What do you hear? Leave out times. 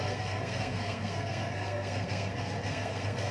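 Steady low electric motor hum over a constant background hiss.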